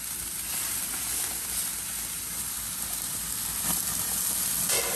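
Marinated iguana tail meat sizzling on a hot gas grill's stainless steel grates: a steady hiss, with a short click near the end.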